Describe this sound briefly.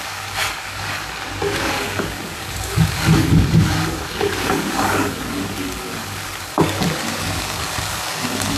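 A spatula stirring and tossing rice vermicelli in a nonstick frying pan, with light sizzling.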